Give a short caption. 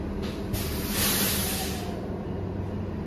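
Cabin sound of a 2017 New Flyer XDE60 articulated diesel-electric hybrid bus.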